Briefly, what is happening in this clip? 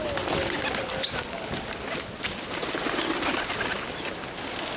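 Feral pigeons cooing several times in low, wavering calls, with light ticks and taps of beaks and feet pecking and walking on ice.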